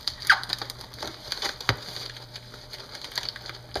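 Hands pinching and pressing a folded cardboard box shut along its taped seam: scattered crackles and taps of cardboard and tape, the sharpest about half a second and about two seconds in.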